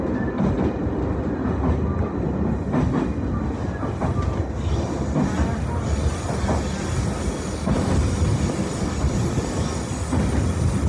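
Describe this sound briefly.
Senzan Line electric train running at speed, heard from inside the carriage: a steady rumble of wheels on rail with irregular clacks and knocks.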